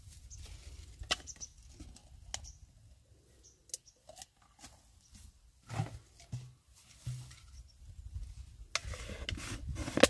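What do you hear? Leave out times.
Plastic bottles being cut and handled to make fish traps: irregular snipping, scraping and rubbing with sharp clicks.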